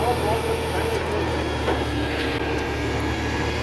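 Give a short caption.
Truck engine running steadily to drive its mounted hydraulic crane while the boom lifts and swings a clamped stack of concrete blocks.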